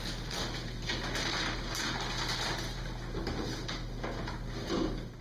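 Gift-wrapping paper crinkling and tearing as a wrapped box is unwrapped by hand, an irregular run of rustles and rips with one louder crackle about five seconds in, over a steady low hum.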